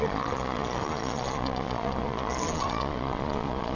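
Steady wind rush on the microphone of a helmet-mounted camera high on a building's outer wall during a rappel descent, with faint voices underneath.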